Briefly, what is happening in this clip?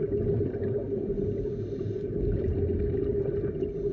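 Underwater, the steady drone of a boat's engine and propeller carried through the water, one held hum over a low rumble, with brief faint hissing now and then.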